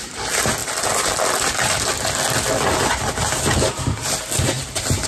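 Plastic packaging of a diamond painting kit rustling and crinkling in short, irregular crackles as it is handled.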